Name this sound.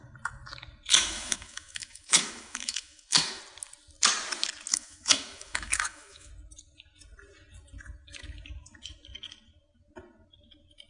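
slime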